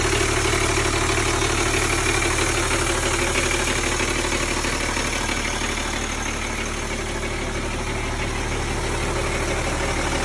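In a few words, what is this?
air compressor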